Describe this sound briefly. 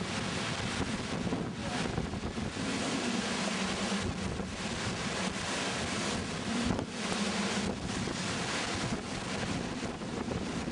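Hurricane wind and heavy driving rain: a loud, steady rush that swells with the gusts, with the wind buffeting the microphone.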